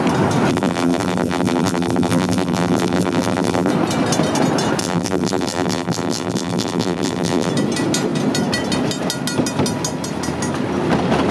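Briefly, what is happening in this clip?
Ride-on park train rolling along its narrow track, the open riding cars' wheels clattering steadily over the rails.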